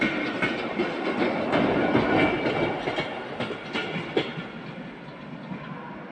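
River running high with spring meltwater: a steady rushing and splashing of water full of small irregular clicks, slowly growing quieter toward the end.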